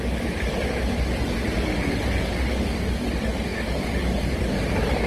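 A Bombardier Z50000 Francilien electric multiple unit, two coupled sets of 16 cars, running through a station at about 140 km/h. It makes a loud, steady rush of wheels on rail and air, with a deep rumble underneath.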